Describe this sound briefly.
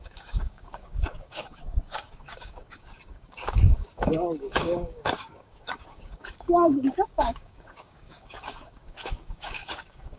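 Footsteps crunching and rustling on dry fallen bamboo leaves along a dirt trail, in an uneven walking rhythm.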